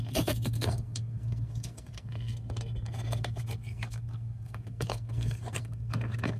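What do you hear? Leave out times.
Mailed package being opened by hand: faint, irregular tearing, scraping and crinkling of the packaging, over a steady low hum.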